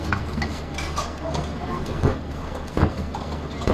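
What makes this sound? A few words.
dough mixer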